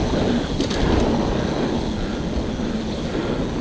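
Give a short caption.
Wind buffeting the microphone and a fat bike's wide tyres rumbling over the trail on a downhill descent, with frequent knocks as the bike hits bumps.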